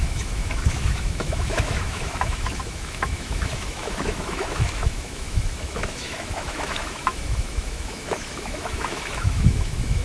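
Wind buffeting the microphone in a constant low rumble, with scattered small splashes and lapping of lake water.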